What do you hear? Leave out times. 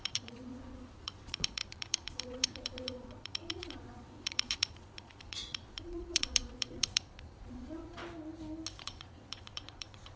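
Wooden ball massager clattering in quick bursts of sharp clicks as it is jiggled and batted at by kittens, with faint short voice-like sounds between the bursts.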